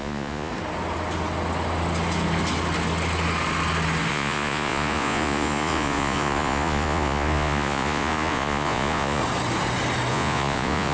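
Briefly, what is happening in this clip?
Steady, loud road traffic with heavy-vehicle engines running, their low engine tones shifting in pitch in steps.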